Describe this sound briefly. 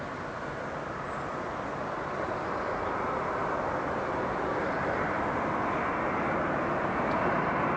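Jet airliner on approach to land.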